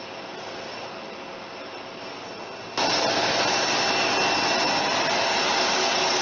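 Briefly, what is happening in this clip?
Jet aircraft engines running: a steady rushing noise with a high whine.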